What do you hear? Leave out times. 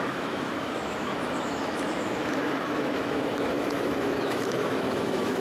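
A passing motor vehicle's engine drones over a steady rushing noise, creeping slightly up in pitch and swelling louder mid-way before easing off.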